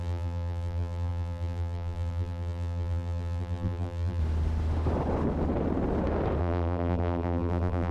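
Tohatsu 20 hp outboard motor running steadily at speed on an inflatable boat, a steady low hum. About five seconds in, rushing wind and water noise swells over the engine, then the sound cuts off just before the end.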